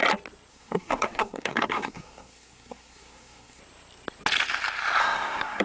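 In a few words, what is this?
rifle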